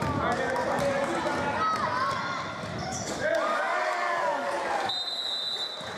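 A basketball is dribbled on a hardwood gym floor amid sneaker squeaks and shouting voices. Near the end, a referee's whistle blows one steady note for about a second.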